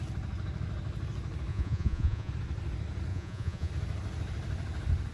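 Small boat engine running at a steady low rumble.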